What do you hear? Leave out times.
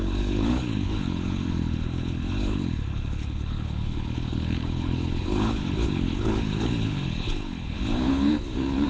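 Husqvarna dirt bike engine, heard from on the bike while it is ridden hard, revving up and down.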